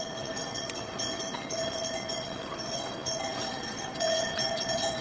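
Neck bells on pack yaks ringing as the loaded animals walk past, a steady metallic ringing that is struck afresh a few times with each stride.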